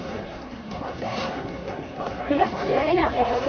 Faberstraße, Salzburg, Österreich - Schranne Salzburg 1
Wochenmarkt in Salzburg, jeden Donnerstag. Weekly market in Salzburg, every Thursday
8 July 2021, 09:45